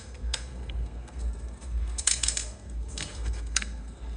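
Small sharp clicks and rattles of a screwdriver on the screws of a router's circuit board and of the plastic router housing being handled, with the loudest cluster of clicks about two and a half seconds in.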